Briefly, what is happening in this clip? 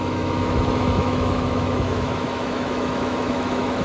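A 7-kilowatt generator set's 600 cc engine running steadily on test.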